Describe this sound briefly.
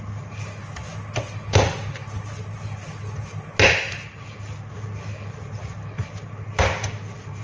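Pandesal bread dough slapped down hard onto a granite countertop while being kneaded by hand.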